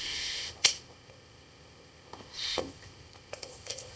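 Quilt fabric rustling and sliding at a sewing machine: a short hiss as the cloth is pulled, a sharp click just under a second in, then faint rustles and light ticks as the quilt top is handled.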